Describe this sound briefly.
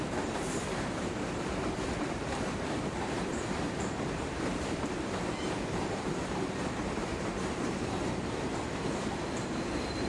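Steady low hum.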